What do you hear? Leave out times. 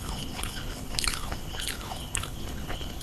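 Close-miked chewing and wet mouth clicks of a person eating pav bhaji (spiced vegetable mash with a soft bread roll) by hand, with many small sharp clicks scattered throughout.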